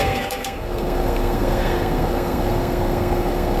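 Coil-winding rig on a small lathe clicking quickly as wire is wound onto the bobbin; the clicking stops under a second in. A steady low hum follows.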